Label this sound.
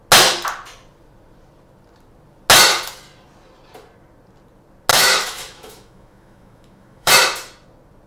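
BB pistol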